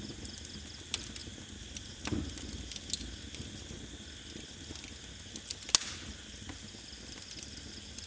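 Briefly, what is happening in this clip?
Small open wood fire crackling, with irregular sharp pops, over a steady high chirring of crickets.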